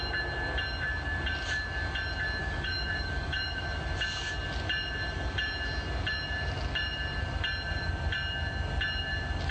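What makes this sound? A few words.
locomotive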